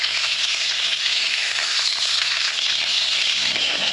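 Salmon fillets, bell peppers and onions sizzling and crackling in hot oil on a round disco griddle, a steady hiss with fine spitting crackles.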